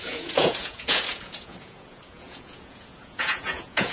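Plastering trowel scraping lime-based Marble Stone Venetian plaster, a few short strokes with a quieter stretch in the middle.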